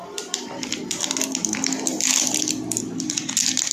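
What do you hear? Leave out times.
Plastic wrapper of a Yupi gummy candy crinkling as fingers work it open, in a run of short sharp crackles.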